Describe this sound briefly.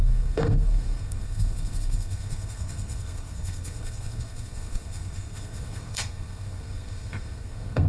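Glitter shaken from a plastic shaker bottle onto blocks of gym chalk in a plastic tub: a faint sprinkling hiss.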